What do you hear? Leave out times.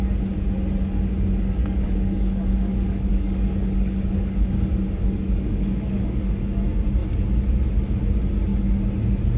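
Boeing 737-800 cabin noise: a steady low engine rumble with a humming tone at low power.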